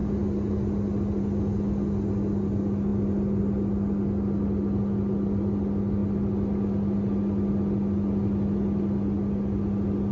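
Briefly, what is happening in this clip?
Steady jet-airliner cabin noise in flight: engine hum and rushing airflow heard from a seat inside a regional jet.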